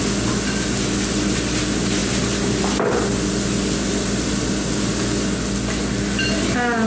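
Salmon nuggets frying in oil in a pan, a steady sizzle, with a single sharp knock about two and a half seconds in.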